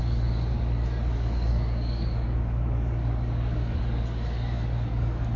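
Steady low mechanical hum with a faint hiss underneath, unchanging throughout.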